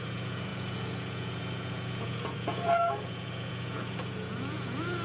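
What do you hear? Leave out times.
A heavy diesel truck engine idling steadily.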